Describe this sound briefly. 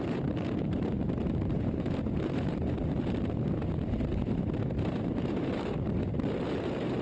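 Freefall wind rushing and buffeting over a skydiver's camera microphone, loud and steady.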